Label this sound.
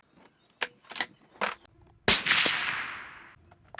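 rifle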